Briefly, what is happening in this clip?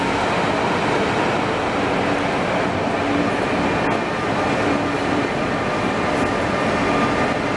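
Electric double-deck regional train pulling away.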